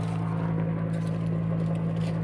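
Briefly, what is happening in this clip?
A steady low mechanical hum, like an engine running, under light rustling and crackling of leaves and branches as a hand pushes through garden plants.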